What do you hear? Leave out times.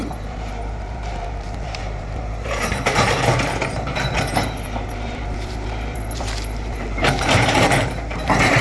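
Tracked hydraulic excavator at work: its diesel engine runs steadily and grows louder in stretches as the boom and bucket move, with knocks and scrapes from the bucket working the soil.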